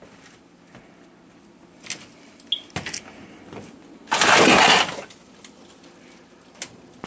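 Rubbish on the floor being disturbed: scattered clicks and knocks, then one loud rustling, crunching burst lasting about a second near the middle.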